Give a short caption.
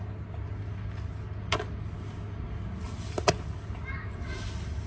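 A baseball being fielded.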